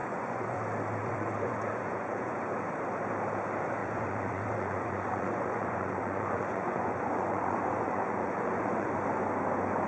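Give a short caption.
The Elbe in flood, its high water flowing fast past the bridge in a steady, even rushing, with a faint low hum underneath.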